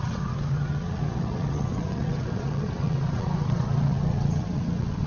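A steady low hum, like an engine running nearby, with a thin steady high whine above it.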